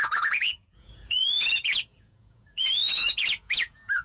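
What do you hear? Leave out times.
White-rumped shama singing.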